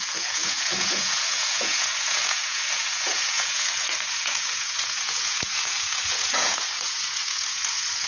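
Chicken feet frying in hot oil with onion, garlic and ginger, a steady sizzle, as they are stirred and turned in the pan with a wooden spatula and a metal spoon, giving scattered small clicks. A sharp knock about six and a half seconds in is the loudest sound.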